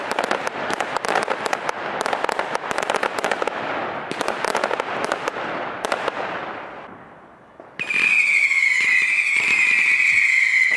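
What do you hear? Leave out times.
Fireworks going off.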